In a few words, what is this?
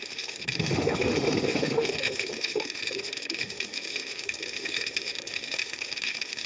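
scuba bubbles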